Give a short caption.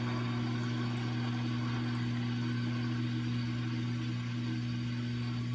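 Steady low electric hum of a washing machine's drain pump running as it pumps water out through its drain hose.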